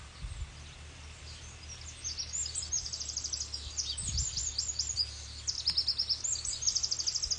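A songbird singing fast repeated high trills and chirps from about two seconds in, over a steady low rumble, with a couple of soft low thumps.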